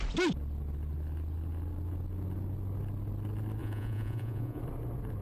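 A man's voice breaks off about half a second in, then a steady low drone of a car's engine and road noise heard from inside the moving car.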